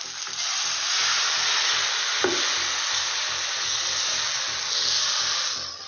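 Mung bean dosa batter sizzling on a hot dosa griddle as a ladle spreads it out in circles. The hiss swells about half a second in and dies away near the end.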